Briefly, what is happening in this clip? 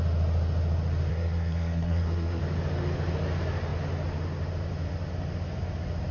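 Engine of a BS6 bus, heard from the driver's cabin while it drives along the highway.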